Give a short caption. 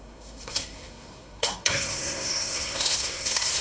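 An electric burr coffee grinder (600N) grinding espresso beans at a fine setting.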